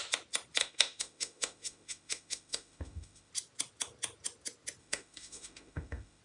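Ink applicator brushed over cardstock in quick, even scratchy strokes, about five a second, with two soft thumps partway through.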